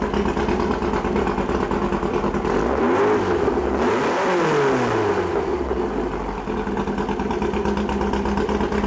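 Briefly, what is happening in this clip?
Freshly built 2332cc air-cooled VW flat-four on twin 48 IDA Weber carburettors, idling steadily through a single stinger exhaust on its first run.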